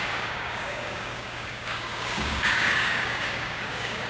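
Ice hockey play in a rink arena: skates scraping over the ice, with a brief sharper hiss of a skate stop about two and a half seconds in, over a steady low hum of the rink.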